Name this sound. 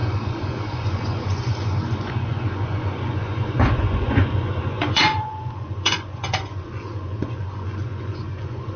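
pot and ladle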